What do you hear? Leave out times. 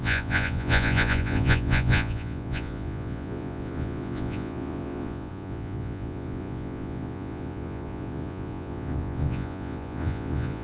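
Cabin noise of a Honda Freed Hybrid on the move.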